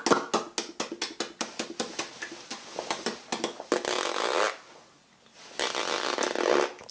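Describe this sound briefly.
Wet mouth noises.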